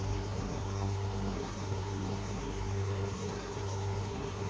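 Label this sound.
machine hum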